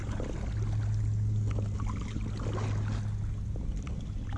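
A small motor running with a steady low hum, with light crackling and ticking of water and handling noise.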